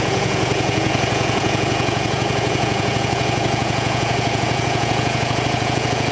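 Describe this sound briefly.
Motorcycle engine running steadily while riding along a road.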